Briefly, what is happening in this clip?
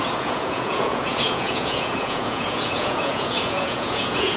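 Small birds chirping in short, high calls scattered over a steady background hiss.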